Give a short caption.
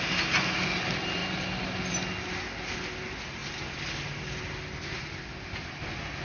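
Claas Jaguar 840 forage harvester running steadily as it chops maize and blows it into a trailer, together with the engine of the Same Silver 100.4 tractor pulling the trailer alongside.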